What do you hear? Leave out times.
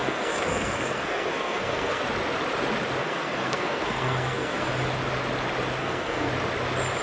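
River water flowing, a steady rushing hiss.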